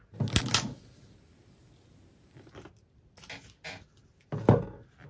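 Cardboard Apple Watch packaging being handled: a short rip about half a second in, a few light taps, then a thump near the end as the box is set down on a wooden tabletop.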